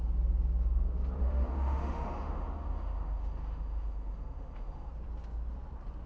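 A car driving past close by: its engine and tyre noise swells about one and a half seconds in, then fades as it moves away, over a steady low rumble.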